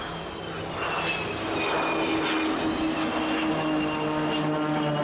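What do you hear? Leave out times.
Boeing 727's three Pratt & Whitney JT8D turbofan engines in a low flypast, loud and steady.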